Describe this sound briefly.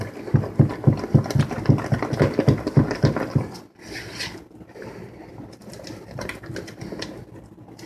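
Silicone spatula stirring thick cocoa cake batter and flour in a mixing bowl.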